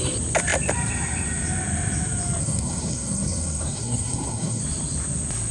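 Rural outdoor ambience: a steady high drone of insects over a low wind rumble, with a few faint distant bird calls and a couple of short clicks about half a second in.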